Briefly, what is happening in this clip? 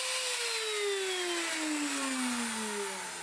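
Router on an ornamental lathe running at a steady high whine as it cuts into a wooden blank, the hiss of the cut growing slowly louder.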